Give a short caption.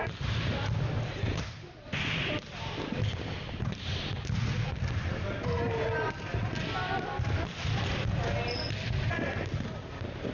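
Volleyballs being struck and bouncing on a gym floor, a string of sharp smacks and thuds throughout, over the chatter of several players' voices.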